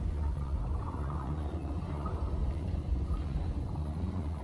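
Studio Tram Tour ride tram rolling along, a steady low rumble.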